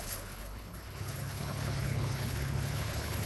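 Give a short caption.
Diesel engine of a 480 hp heavy truck tractor running under load as it drags a loaded lowboy trailer through deep mud.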